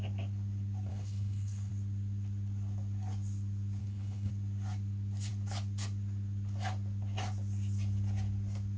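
A steady low hum throughout, with faint, scattered crinkles and light taps of hands handling and pressing tissue paper onto a balsa model wing.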